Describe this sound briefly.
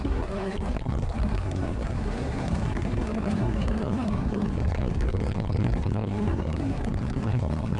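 Cheerson CX-20 quadcopter's motors and propellers buzzing steadily in flight, heard loud and close through the aircraft's own camera microphone, with a low hum under a rushing wash of prop and wind noise.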